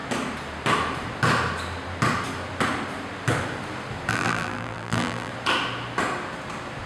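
A football being juggled barefoot. Each touch gives a dull thud with a short echo, about a dozen touches spaced half a second to a second apart, the hardest a little past the middle.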